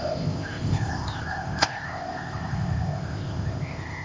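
Roosters crowing, several drawn-out wavering calls, over a steady low hum, with a single sharp click about one and a half seconds in.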